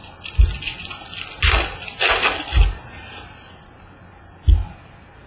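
Baseball trading cards being handled: a few quick rustling slides of cards and soft taps as they are set down on a desk, with a single thump near the end.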